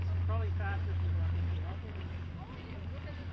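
Background voices of people talking and calling out, over a steady low hum that drops back about halfway through.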